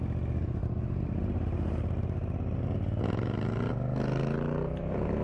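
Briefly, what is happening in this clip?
Yamaha MT-07's 689 cc parallel-twin engine through an Akrapovic 2-into-1 carbon exhaust, heard from the rider's seat while riding. It pulls steadily.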